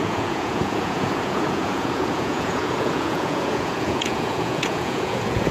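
Creek water rushing over small cascades, a steady even hiss. Two short sharp clicks come about half a second apart near the end.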